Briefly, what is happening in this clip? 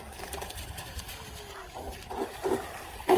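RC speedboat's electric motor whining and falling in pitch as the boat slows on its way in.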